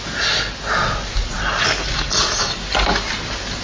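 Close-up mouth sounds of eating a raw oyster: soft slurping from the shell during the first couple of seconds, then a few sharp clicks as the oyster shell is set back against the plate.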